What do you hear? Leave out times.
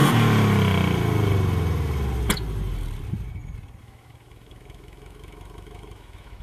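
2002 Subaru WRX's turbocharged flat-four engine running and revved.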